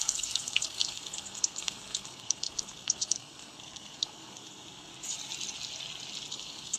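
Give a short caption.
Fritters of leafy greens in lentil-paste batter deep-frying in hot oil in a kadai.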